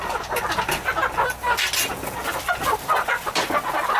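A flock of chickens clucking, many short, irregular calls overlapping.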